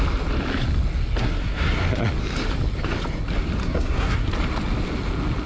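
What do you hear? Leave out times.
Transition Patrol mountain bike being ridden along a dirt trail, heard from a camera on the rider: wind buffeting the microphone over tyres rolling on dirt and pine needles. The frame and chain rattle, and there are sharp knocks over bumps.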